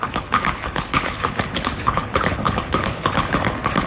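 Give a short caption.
A horse's hooves clip-clopping on asphalt as it pulls a two-wheeled cart.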